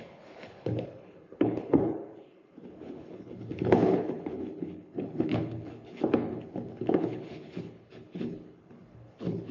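A clear plastic food container knocking and rubbing against a door and a cardboard box on a tiled floor: a series of separate thunks and scrapes, the loudest about four seconds in.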